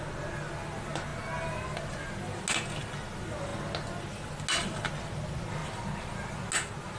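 Three short, sharp clicks about two seconds apart over a faint, steady low hum.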